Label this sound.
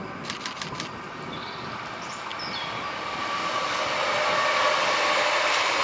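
train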